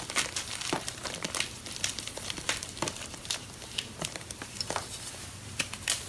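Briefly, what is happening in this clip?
Blocks of gym chalk crushed and crumbled by hand, with dense, irregular crunching and crackling as pieces snap and powder off.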